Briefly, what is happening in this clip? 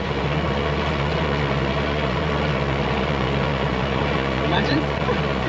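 Semi truck's diesel engine idling steadily.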